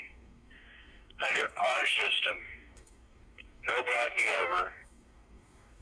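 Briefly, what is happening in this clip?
Speech only: a man talking in phrases with short pauses between them.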